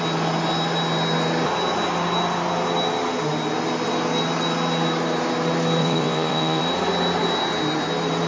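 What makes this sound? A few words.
vacuum cleaner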